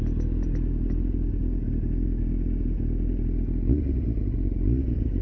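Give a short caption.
Yamaha FZ1 inline-four motorcycle engine running as the bike slows down.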